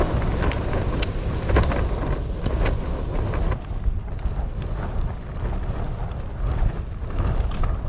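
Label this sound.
wind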